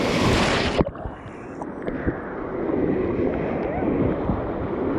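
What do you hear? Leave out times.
Whitewater rapid rushing and splashing around a kayak running through it, with wind buffeting the microphone.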